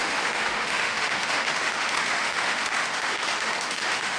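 Ringside audience applauding steadily: a dense, even patter of hand clapping.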